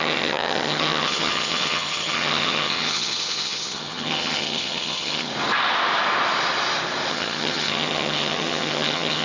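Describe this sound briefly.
Steel fabrication work on an excavator bucket: the crackle of MIG welding with knocks and scrapes of steel parts being handled and fitted.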